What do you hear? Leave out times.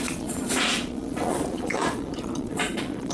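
Close-up biting and chewing of crispy fried fermented chicken wings (nham pik gai): irregular sharp crunches.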